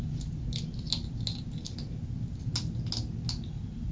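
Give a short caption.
Striped skunks crunching dry pet-food kibble: faint, irregular sharp crunches, about a dozen in all, over a low steady hum.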